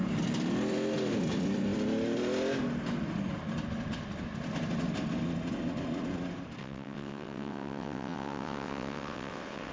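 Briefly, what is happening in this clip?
Kawasaki Mach III 500SS H1C's two-stroke three-cylinder engine revving as the motorcycle rides off, its pitch rising and falling several times through the gears.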